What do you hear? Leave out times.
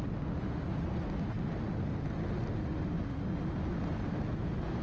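Steady rush of wind and road noise on a motorcycle-mounted microphone while riding at speed, with the motorcycle's engine running under it.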